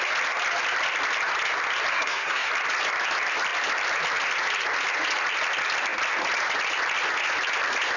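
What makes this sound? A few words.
applause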